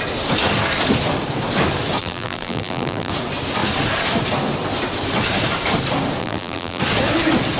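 End-load cartoner packaging line running: the bottle-turning station, conveyor and carton-loading mechanism make a steady, dense clatter of rapid clicks over a constant hiss.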